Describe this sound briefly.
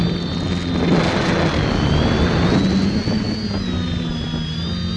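Electric quadcopter's motors and propellers whining steadily, heard from the craft itself. The high whine wavers up and down as the throttle changes.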